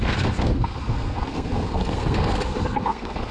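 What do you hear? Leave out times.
Wind buffeting a mountain bike rider's camera microphone over continuous tyre rumble, with irregular knocks and rattles as the bike rolls down a rough dirt trail.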